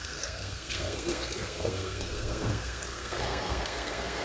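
Marinated chicken pieces deep-frying in hot oil in a kadai: a faint, steady sizzle with scattered small crackles.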